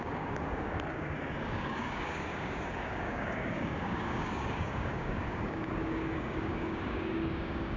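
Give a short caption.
Gusty wind buffeting the microphone over the rumble of jet airliner engines on final approach in a strong crosswind.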